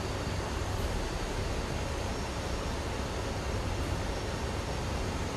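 Aircraft engines and proprotors running steadily in flight, heard from an open cabin door: an even, dense rumble with hiss over it.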